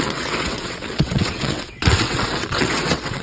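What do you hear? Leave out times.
Newspaper rustling and crinkling as hands spread and press sheets into a cardboard box, with a few dull knocks of hands against the box.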